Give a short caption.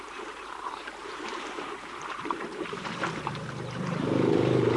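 Elephants splashing and wallowing in a shallow waterhole: steady sloshing water with frequent short splashes.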